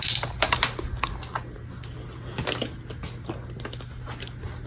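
Light clicks and taps, a quick cluster in the first second and a half and then a few scattered ones, over a steady low hum.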